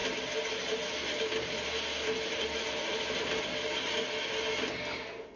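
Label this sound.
metal saw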